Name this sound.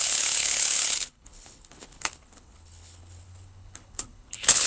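impact wrench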